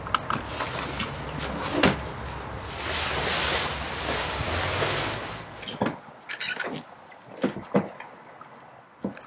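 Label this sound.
fabric cover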